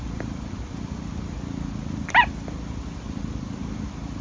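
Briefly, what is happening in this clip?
Tabby kitten chirping at birds through a window.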